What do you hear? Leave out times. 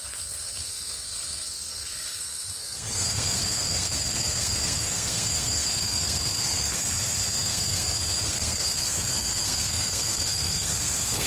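Insects, crickets or cicadas, calling with a steady high-pitched trill.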